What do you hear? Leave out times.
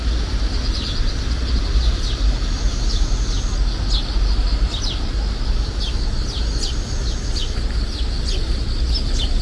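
Outdoor park ambience: many short bird chirps and calls, scattered irregularly, over a steady low rumble.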